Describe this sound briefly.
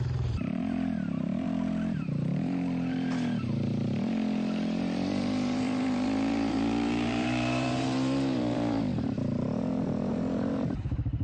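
CFMOTO CForce 450L ATV's single-cylinder engine idling steadily.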